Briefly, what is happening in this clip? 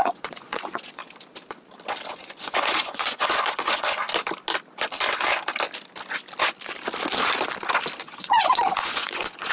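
Thin plastic packaging bags crinkling and rustling as they are handled and torn open, with irregular clicks and taps of hard plastic toy parts being set down and fitted together. A few short squeaks come through now and then.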